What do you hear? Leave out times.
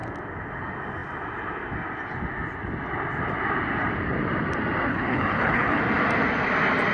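Jet engines of a formation of four Panavia Tornado fighters passing overhead.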